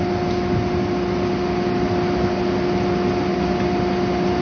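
A machine running steadily: an even rushing hum with a constant mid-pitched tone that does not change.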